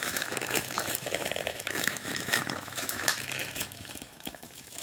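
Plastic courier mailer bag crinkling with dense crackles as it is handled and worked open.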